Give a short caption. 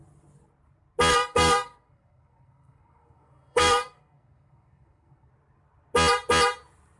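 Hella Blue Twin Tone electric snail horn pair, high and low horns sounding together in short honks.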